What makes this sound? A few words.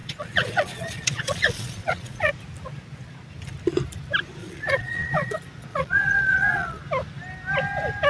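francolin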